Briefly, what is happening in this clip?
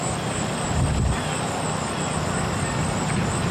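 Crickets trilling: a steady, high-pitched, finely pulsing chorus over a low background hum.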